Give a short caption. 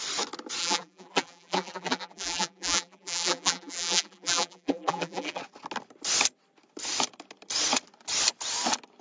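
DeWalt cordless drill boring small pilot holes through the thin wall of a plastic storage box.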